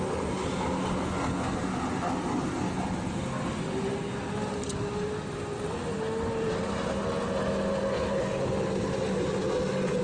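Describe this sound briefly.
Engines of racing powerboats running flat out at speed, a loud, steady drone.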